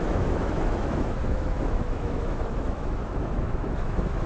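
Wind buffeting the microphone of a moving motorcycle, over steady engine and road noise.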